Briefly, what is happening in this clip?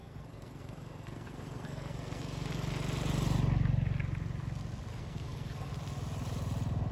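A motor vehicle's engine passing by.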